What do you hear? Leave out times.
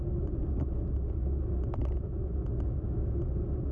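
Steady wind buffeting and rumble on a moving action camera's microphone, with road noise underneath and a few faint clicks and knocks.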